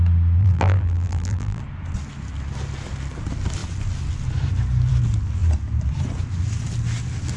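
Bubble wrap and a cardboard box crackling and rustling as they are handled, with many small crinkly ticks. A low steady hum is loud at first and dies away about two seconds in.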